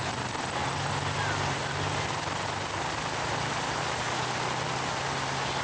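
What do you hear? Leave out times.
Heavy tropical rain pouring steadily onto a flooded street.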